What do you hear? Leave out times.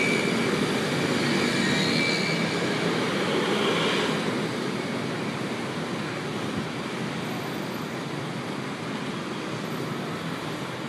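Dense city traffic.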